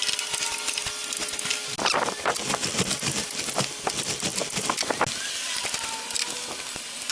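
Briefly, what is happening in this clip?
Metal hand plane shaving wood in repeated quick strokes, each a short hiss of the blade cutting, with knocks as the plane is drawn back.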